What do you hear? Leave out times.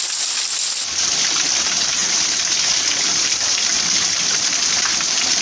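Heavy rain falling steadily.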